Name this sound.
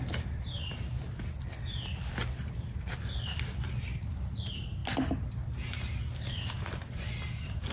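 bird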